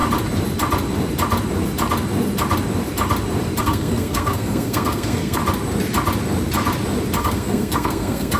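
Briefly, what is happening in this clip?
Paper roll-to-sheet cutting machine running, with a steady rumble from its feed rollers and drive.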